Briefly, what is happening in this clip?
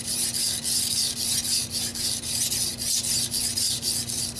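Tojiro white-steel (Shirogami #2) petty knife blade scraping back and forth on a hard Shapton Pro water stone: quick, even rasping strokes as the edge is pushed into the stone and relaxed.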